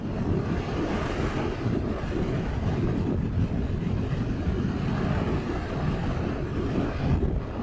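Loud, steady wind noise on the microphone of a 2023 Suzuki GSX-8S moving at highway speed, with the bike's engine and tyre noise running underneath.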